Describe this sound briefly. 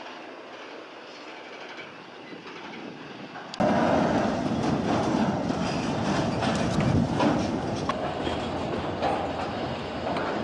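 A freight train of empty container flat wagons rolling by, the wheels clattering with many scattered clicks.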